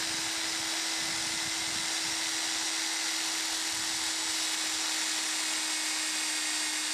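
Electric drill running at a steady speed as its twist bit bores through a clear plastic cassette tape shell. The bit meets little resistance, and the motor's pitch holds level.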